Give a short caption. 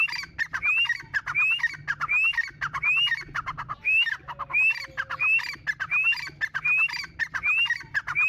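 Grey francolin calling.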